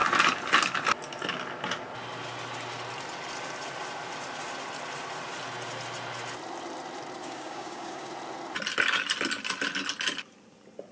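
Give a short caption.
Ice cubes clinking and rattling in a tall glass as an iced drink is stirred.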